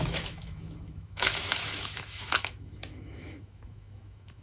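Clear plastic packaging of a strip packet of diamond-painting drills being handled on a table: a few short, sharp crinkles near the middle, then quieter rustling.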